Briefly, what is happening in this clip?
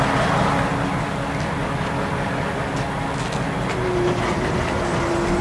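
Crane's engine running steadily while it lowers a sailboat hanging in slings.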